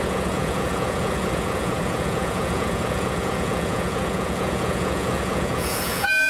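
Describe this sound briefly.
Diesel locomotive's engine running steadily.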